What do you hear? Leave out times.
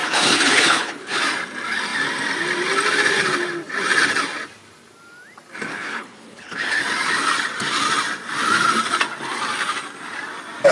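Electric RC scale crawler trucks climbing a dirt and rock slope: motor and gear drivetrain whine rising and falling with the throttle, over a steady mechanical clatter.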